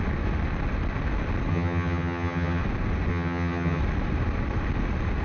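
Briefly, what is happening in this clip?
Light aircraft's piston engine and propeller running steadily, heard through heavy wind rush on an outside-mounted camera.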